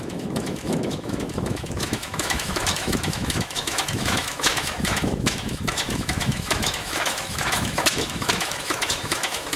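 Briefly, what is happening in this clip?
Vintage Lister single-cylinder stationary engine running steadily, its firing making an even, rhythmic beat.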